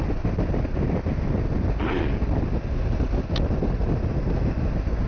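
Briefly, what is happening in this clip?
BMW R1200GS motorcycle on the move: wind rushing over the microphone, with the flat-twin engine running underneath.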